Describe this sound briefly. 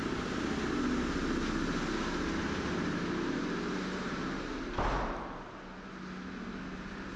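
A few scattered knocks.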